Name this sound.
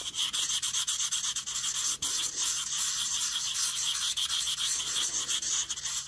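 marker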